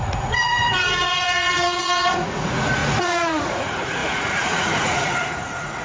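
Express passenger train sounding its horn as it runs through a station at speed: a loud two-note horn chord held for almost two seconds, then a shorter blast whose pitch drops away as the train sweeps past. The rush of the carriages passing follows and fades after about five seconds.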